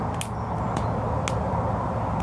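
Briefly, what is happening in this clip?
Wood campfire burning down toward coals: a steady hiss with scattered sharp crackling pops, about half a dozen spread irregularly.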